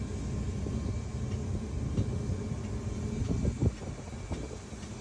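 Steady low rumble of background noise with a faint high whine, and a few soft knocks about three to three and a half seconds in.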